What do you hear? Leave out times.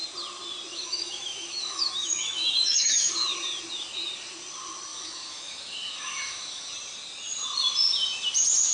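Several small birds chirping and trilling in quick high notes.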